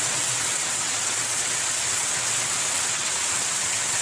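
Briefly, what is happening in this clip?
Heavy rain pouring steadily onto trees, a wall and wet ground: a dense, even hiss that holds its level throughout.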